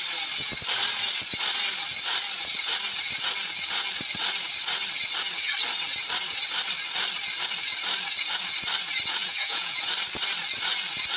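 Handheld electric circular saw running and cutting into a wooden board, making repeated cuts side by side to clear out a notch and throwing off wood chips. It starts at once and stops suddenly just before the end, with fine clicking through the steady whine.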